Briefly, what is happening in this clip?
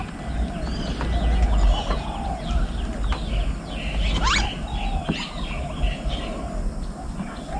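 Many small birds chirping and calling over one another at a feeding table, with wings flapping now and then and a few sharp, louder calls standing out.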